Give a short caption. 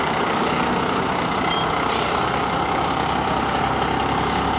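Diesel fire engine running as it pulls past.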